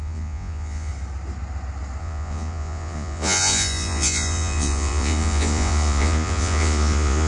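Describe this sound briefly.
Diesel locomotive hauling an express train as it approaches and draws close: a deep engine rumble grows steadily louder.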